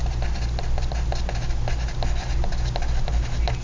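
Pencil writing on lined paper: quick, irregular scratches and taps of the pencil tip as words and numbers are written out, over a steady low hum.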